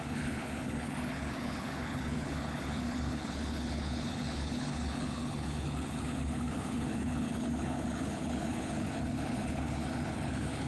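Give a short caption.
Diesel engines of a BOMAG asphalt paver and the dump truck feeding it asphalt, running steadily as a low, continuous engine drone that swells at times.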